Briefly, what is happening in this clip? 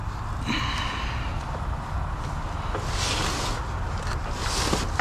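Rustling and scraping of curbside junk being handled, over a steady low rumble.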